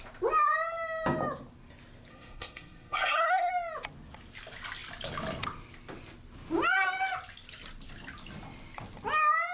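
A domestic cat yowling four times in protest at being bathed, each call a long drawn-out meow that rises in pitch, holds, then falls.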